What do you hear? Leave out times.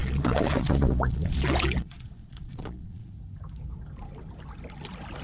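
A flats skiff being poled across shallow water: a low, surging rumble of wind and water on the microphone, with small knocks and splashes from the push pole.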